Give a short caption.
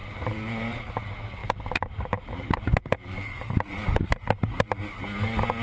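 KTM dirt bike engine revving up and down repeatedly as the bike is ridden hard along a rough trail, with frequent knocks and rattles from the bike hitting bumps.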